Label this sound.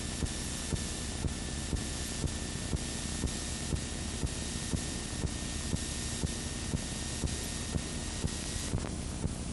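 transfer noise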